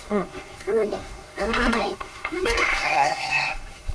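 A toddler vocalizing while eating cake: a few short sounds, then one long call that rises and holds high for about a second, stopping just before the end.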